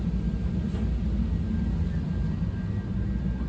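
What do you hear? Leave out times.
Interior of a CTA 5000-series rapid-transit railcar in motion: a steady low rumble of the train running on the rails.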